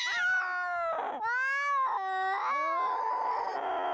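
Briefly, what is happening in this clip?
Tabby cat yowling in a string of long, drawn-out calls that rise and fall in pitch.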